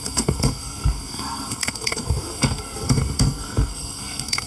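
Typing on a computer keyboard: irregular keystrokes, a few of them sharper clicks.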